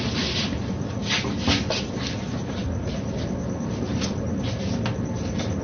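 Indian ringneck parakeet pecking and tearing at a fresh corn cob with its beak: a rustling burst at the start, then irregular crisp clicks and crackles of beak on husk and kernels.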